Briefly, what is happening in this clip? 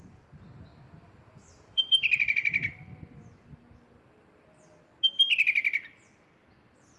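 Sooty-headed bulbul (kutilang) singing.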